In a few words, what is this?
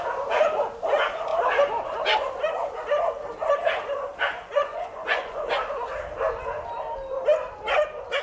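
dogs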